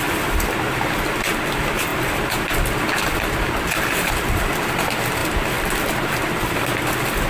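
A few faint, scattered clicks and light taps over a low steady hum.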